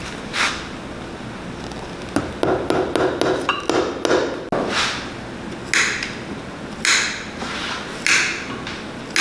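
A shoemaker's hammer driving small wooden pegs into a leather boot sole to peg it on. A quick run of light taps, then four harder, evenly spaced blows about a second apart.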